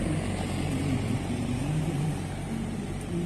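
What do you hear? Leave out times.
Diesel tractor hauling a loaded sugarcane trailer, passing close by and slowly fading away, with the trailer rumbling along the road.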